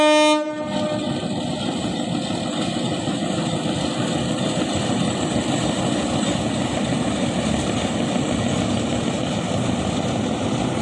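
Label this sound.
freight train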